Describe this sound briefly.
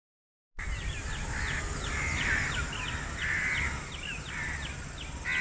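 A chorus of birds calling, many overlapping repeated calls at once.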